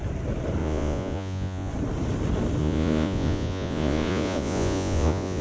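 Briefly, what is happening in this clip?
Wind rushing over a GoPro microphone mixed with the hiss of a snowboard sliding over groomed snow, as the rider carries downhill at speed.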